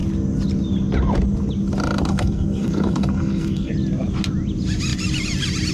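Steady low hum from the bass boat's bow-mounted trolling motor, with birds chirping and calling over it. A short buzz comes about two seconds in, and the birdsong grows denser near the end.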